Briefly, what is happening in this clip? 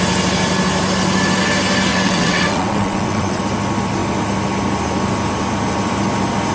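Circular sawmill driven by a two-stroke Detroit Diesel engine running steadily at speed, its large circular blade sawing pine logs.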